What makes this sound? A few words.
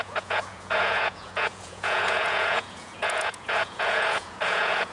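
scanner radio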